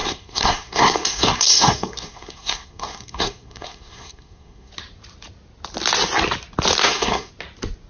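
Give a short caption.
Hands stretching, squeezing and kneading glossy slime: irregular bursts of sticky crackling and clicking, with short quiet pauses between.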